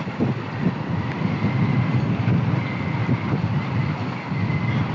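Hero Splendor single-cylinder four-stroke motorcycle running steadily on a rough dirt road, its engine blending with road and traffic noise, with a few light knocks.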